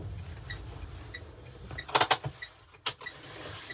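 Cabin sound of an Opel Rocks-e electric microcar moving slowly: low road rumble fades out over the first two seconds, while a turn-signal indicator ticks about every two-thirds of a second. A few loud knocks come about two seconds in, and a single sharp click follows about a second later.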